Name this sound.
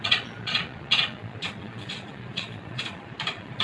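spoke wrench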